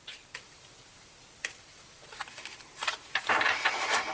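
A thin, flexible-cardstock Infernal Tarot deck being shuffled. A few light clicks as the cards are handled, then near the end a riffle shuffle: a quick crackling run of card edges flicking together.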